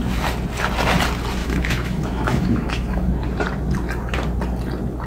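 A person chewing food close to the microphone: quiet, irregular mouth clicks and smacks.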